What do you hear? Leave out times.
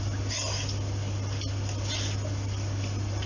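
A plastic spatula stirring raw mutton pieces in a nonstick kadhai, with a few light scrapes, over a steady low hum.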